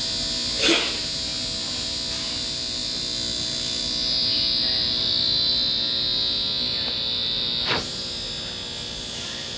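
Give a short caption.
Steady hum and hiss of running aquarium equipment.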